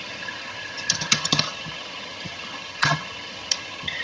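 Computer keyboard keys being tapped: a quick run of about five clicks a second in, then a single sharper click about three seconds in and a fainter one near the end.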